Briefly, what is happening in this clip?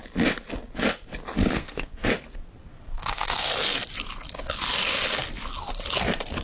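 Close-miked biting and chewing of crispy rice cereal treats, loud and crunchy.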